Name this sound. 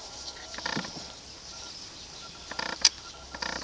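puppy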